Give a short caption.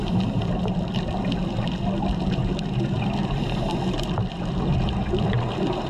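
Scuba diver breathing through a regulator, heard underwater.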